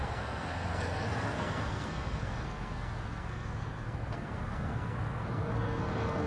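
Steady motor vehicle and traffic rumble with a low hum and hiss. A faint steady tone comes in near the end.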